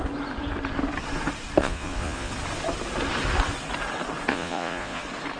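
Mountain bike rolling along a dirt singletrack: steady tyre noise with the bike rattling and a few sharp knocks over bumps, the loudest about two seconds in.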